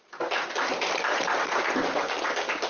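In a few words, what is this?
applause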